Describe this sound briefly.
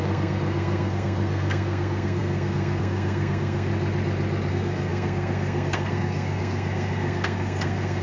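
Small truck's engine idling steadily, with a few light clicks or knocks over it.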